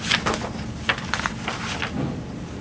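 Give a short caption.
Scattered rustles, clicks and small knocks of papers being handled at a meeting table.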